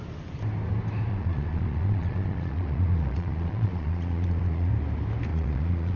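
Vehicle engine idling with a steady low hum that sets in about half a second in, with faint light clicks and jingles over it.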